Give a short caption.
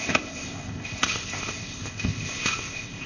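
Long steel spoon turning fried goja pieces in sugar syrup in a stainless steel bowl, with scattered light clinks and taps of metal on metal, some ringing briefly.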